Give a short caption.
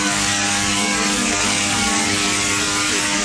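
High-voltage electrical arcs from a spark machine, a loud, steady crackling buzz that runs on without a break, with an electrical hum beneath it.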